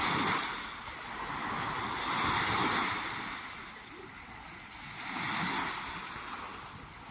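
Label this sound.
lake waves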